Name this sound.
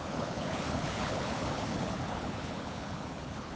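ocean waves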